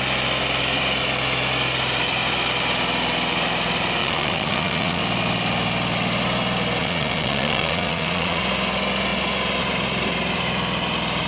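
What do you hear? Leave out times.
Massey Ferguson 260 tractor's three-cylinder diesel engine running hard, labouring under the weight of a heavily loaded sugarcane trolley. The sound is steady.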